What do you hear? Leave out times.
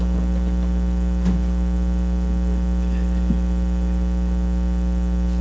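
Steady electrical mains hum with its overtones.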